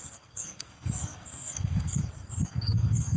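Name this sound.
nestling birds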